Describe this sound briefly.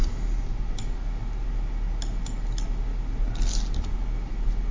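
Computer mouse clicks, sharp and scattered, about ten in all and some in quick pairs, with two short rustling scrapes.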